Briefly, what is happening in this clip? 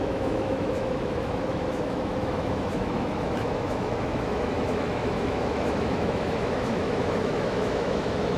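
A steady machine hum with two even tones over a rushing noise, like a fan or compressor running.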